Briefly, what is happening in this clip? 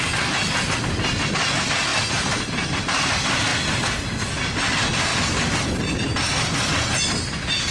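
Freight train rolling past: steady, loud noise of steel wheels on the rails and the cars running by.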